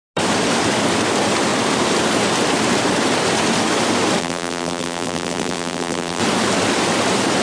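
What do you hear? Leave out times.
Small creek cascading over mossy boulders.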